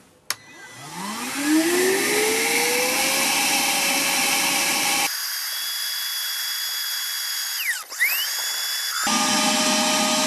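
Parkside PWDA 20-Li A2 cordless wet/dry vacuum switched on with a click, its motor winding up over about two seconds to a steady whine with a rush of air as it sucks water up through the hose. About halfway through, the sound changes abruptly for a few seconds to a thinner, higher whine without the low rush, then the steady running sound returns.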